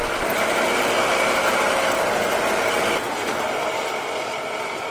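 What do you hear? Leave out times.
Old metal lathe running, its chuck spinning a metal tube while a cutting tool bores the inside, a steady machining noise with a hum and a couple of whining tones.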